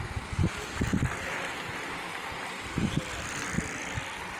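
Road bicycles passing close by on tarmac: a hiss that swells and fades as the riders go past, with several short low thuds of wind on the microphone.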